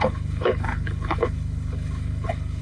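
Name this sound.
knocks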